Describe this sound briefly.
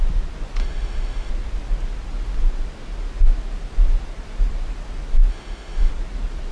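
Deep thuds of footsteps and handling on the filmer's camera.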